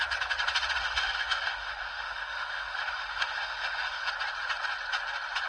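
Sound decoder of an HO-scale Atlas Alco HH600/660 model diesel locomotive playing its engine startup sequence through the model's onboard speaker. It is a steady, rapid rattling diesel clatter.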